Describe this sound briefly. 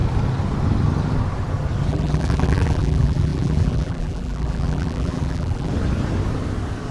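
Heavy diesel trucks running, a steady low engine sound.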